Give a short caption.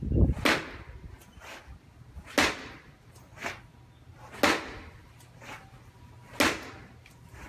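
Karate punches landing on a makiwara, a wooden striking post with a rope-wrapped pad.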